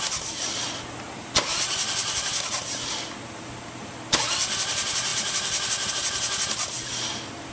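Harley-Davidson Twin Cam engine turned over by its electric starter with a spark plug out, so it spins freely without firing, in three short spells: one stops about half a second in, then two more of about two and three seconds each start with a sharp click. The motor is being spun to centre the oil pump gears while the pump bolts are tightened.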